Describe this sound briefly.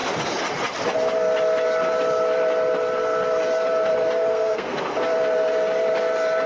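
A narrow-gauge steam train's carriages running along the track, heard from an open carriage window.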